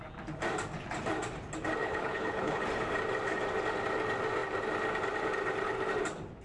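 A factory machine's electric motor running with a steady whine after a few clicks, then cutting off sharply about six seconds in.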